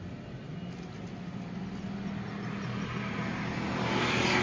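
Daihatsu Gran Max pickup's engine running steadily, heard from inside the cab. Its hum rises slightly a little under two seconds in. Near the end a rush of noise swells up and eases off.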